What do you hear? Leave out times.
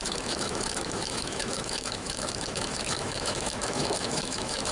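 A plastic spoon stirring baking soda into water in a small plastic cup.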